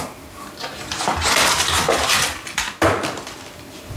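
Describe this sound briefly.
A run of sharp clatters and knocks, like hard household objects being handled or knocked about, with rustling in between.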